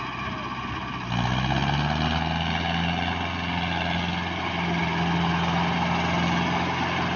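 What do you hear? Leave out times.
Diesel tractor engine running steadily under load, its pitch shifting with the throttle.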